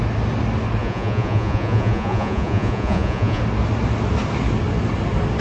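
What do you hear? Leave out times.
Steady city street traffic rumble with a low engine hum from nearby vehicles.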